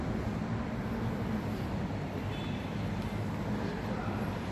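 Steady rumble of city traffic, an even low noise with no single vehicle standing out.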